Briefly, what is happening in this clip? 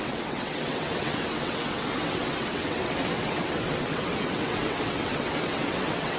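Tsunami floodwater surging past: a loud, steady rush of churning water.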